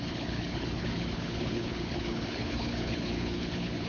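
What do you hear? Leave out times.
Motorboat engine running steadily at towing speed, with the rush of spray from a barefoot skier's feet planing on the water.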